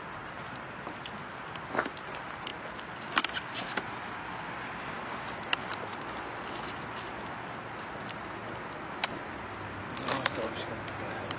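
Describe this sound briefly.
Scattered sharp single bangs of New Year's Eve firecrackers going off around the street, over a steady background rumble.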